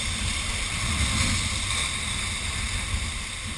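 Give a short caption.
Wind rumbling on an outdoor camera microphone, with surf washing and breaking against jetty rocks.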